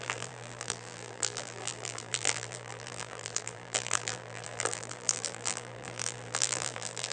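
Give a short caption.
Plastic wrap crinkling and a metal trading-card tin being handled and opened: a run of light, irregular crackles and clicks.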